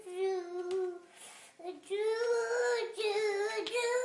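A toddler singing a wordless tune in long held notes: one note in the first second, a short break, then a longer sung phrase. There is a faint knock about a second in.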